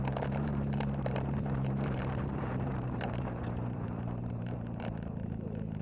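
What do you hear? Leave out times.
Mitsubishi Lancer Evo VII's turbocharged four-cylinder engine revving hard and rising and falling in pitch over loose gravel, with wind rushing past the microphone.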